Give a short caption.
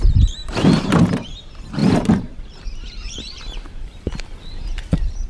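A 1/10 scale RC rock crawler scraping and clattering against the rock as it tips over onto its side.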